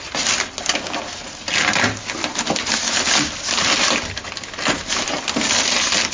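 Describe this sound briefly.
Plastic moisture-barrier sheet crackling and rustling as it is peeled by hand off the inner metal of a Mercedes-Benz W116 door, in uneven spurts of irregular crackles.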